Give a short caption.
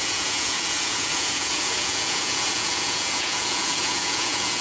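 Sawmill running and sawing an old coconut palm (glugu) log: a steady mechanical whir and rasp of the saw blade and its motor.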